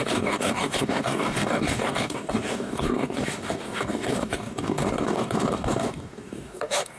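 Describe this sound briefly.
Chef's knife rapidly chopping a Scotch bonnet pepper on a wooden cutting board.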